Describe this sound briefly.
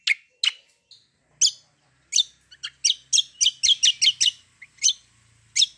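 Caged kecial kombo songbird singing in loud, rapid phrases of chirps and trills, one burst after another with short pauses between.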